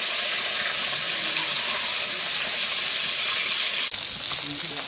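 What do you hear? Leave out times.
Food frying in hot oil in a pan, a loud steady sizzle.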